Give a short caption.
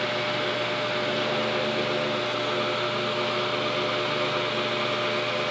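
Steady background hum and hiss, with a few faint steady tones running through it.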